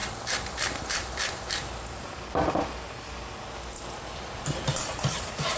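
Hand pepper mill grinding black pepper, with about four quick gritty strokes a second for the first second and a half. A brief louder sound follows about two and a half seconds in, then soft faint taps.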